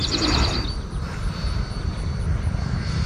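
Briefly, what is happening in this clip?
Small birds chirping.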